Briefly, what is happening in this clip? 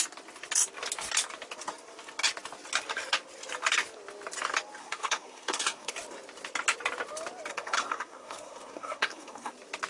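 Wooden boards knocking and clattering on a concrete floor as they are set down and fitted together into a finger-jointed raised-bed frame.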